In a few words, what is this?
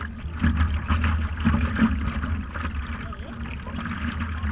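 water lapping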